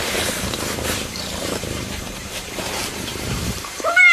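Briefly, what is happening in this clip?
Domestic cat meowing.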